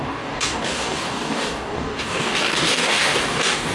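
Paper takeout bag rustling and crinkling as a hand rummages inside it. There is a sharp crinkle about half a second in, the rustling grows louder in the second half, and another sharp crinkle comes near the end.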